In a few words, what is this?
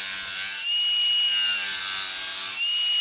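angle grinder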